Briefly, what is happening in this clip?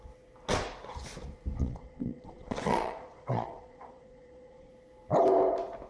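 Golden retriever barking in several short, separate barks.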